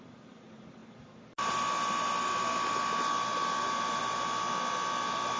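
York outdoor heat pump unit running loud, mostly compressor noise along with its condenser fan: a steady hum with a high, even whine. It starts suddenly about one and a half seconds in, after faint background hum.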